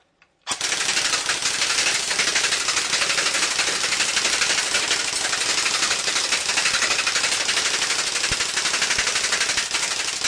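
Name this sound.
airsoft gun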